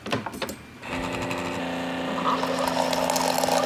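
Single-serve pod coffee maker starting a brew: a few clicks as its button is pressed, then about a second in the pump starts a steady hum, and a couple of seconds later hot coffee begins streaming into a mug.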